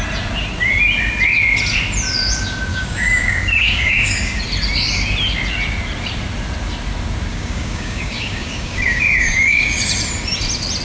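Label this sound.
bird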